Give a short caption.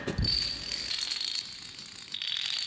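A long chain of small dominoes toppling on a concrete floor: a fast, continuous clatter of clicks.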